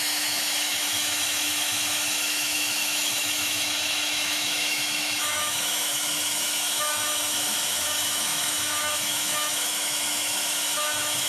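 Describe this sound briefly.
CNC router spindle running at high speed, its V-bit cutting a relief carving into a wooden board: a steady, high-pitched whine with cutting noise. Short pitched chirps come and go over it as the machine moves.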